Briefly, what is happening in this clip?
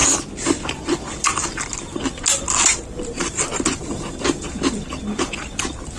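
Close-up eating sounds: a mouth chewing raw cabbage leaves with chicken curry and rice, with many short wet clicks and a few louder crunching bursts.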